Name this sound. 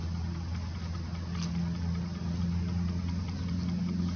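engine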